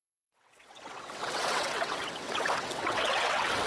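Sea waves washing, fading in from silence about a second in and swelling near the end.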